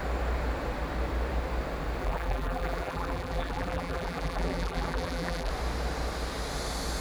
壯圍鄉過嶺村, Yilan County - Sound wave
Sound wave, Windbreaks, Birdsong sound, Small village
Sony PCM D50+ Soundman OKM II
Zhuangwei Township, Yilan County, Taiwan, July 2014